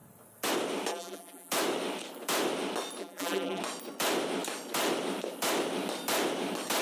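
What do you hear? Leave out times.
Semi-automatic CZ Bren 2 Ms 5.56 mm rifle with a 14-inch barrel firing a string of shots.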